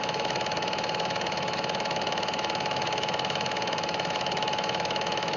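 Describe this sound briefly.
A small machine running steadily, with a constant whine over an even mechanical whirr.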